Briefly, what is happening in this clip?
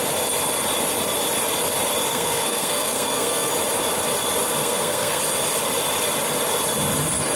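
Pratt & Whitney PW500-series turbofans of Cessna Citation business jets running with a steady loud jet whine.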